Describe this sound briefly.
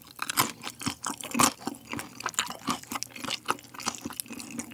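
Close-miked wet chewing and mouth sounds of tteokbokki being eaten: chewy rice cakes in thick spicy sauce, with many irregular small clicks and squishes.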